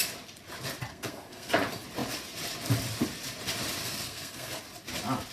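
Clear plastic packaging bag rustling and crinkling as a folded stroller is pulled out of it, with irregular light clicks and a few dull knocks from the stroller's frame and wheels being handled, the firmest about one and a half and two and a half seconds in.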